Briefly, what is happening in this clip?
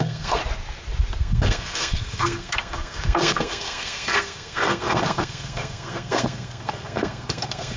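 Aluminium floor panels knocking and clattering against each other and the frame as they are set into an inflatable boat, a run of sharp irregular knocks. A low insect buzz comes and goes underneath.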